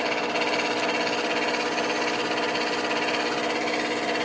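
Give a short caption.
Old bathroom heater-fan unit running on the bench, its blower motor spinning with a steady, buzzing hum. It runs with its blown thermal fuse bypassed by a temporary wire.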